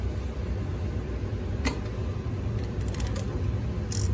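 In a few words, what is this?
sewing machine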